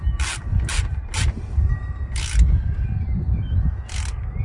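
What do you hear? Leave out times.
Sharp clicks and rattles of hand work on a small solar microinverter and its wall bracket as the cables are plugged in, about a dozen at irregular intervals, over a steady low rumble.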